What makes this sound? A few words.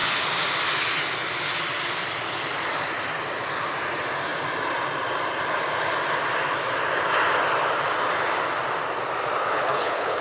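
airliner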